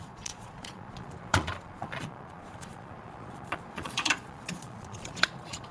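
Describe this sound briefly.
Plastic quick-connect hose fittings being pushed together and handled by hand, with irregular sharp clicks and small knocks spread throughout.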